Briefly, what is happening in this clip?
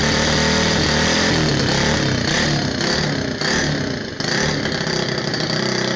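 125cc pit bike engine clamped in a bench vise for a test run, running loud, its revs rising and falling again and again.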